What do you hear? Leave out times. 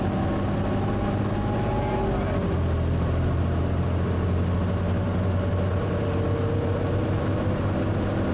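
2005 New Flyer D60LF articulated diesel bus, heard from inside, running under way: a steady loud engine drone with a whine that climbs in pitch.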